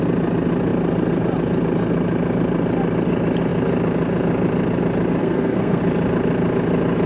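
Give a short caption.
A steady engine hum, like a vehicle idling.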